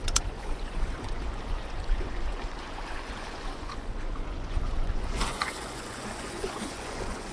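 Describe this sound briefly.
Wind buffeting the microphone with sea water washing against shore rocks, and a couple of sharp clicks.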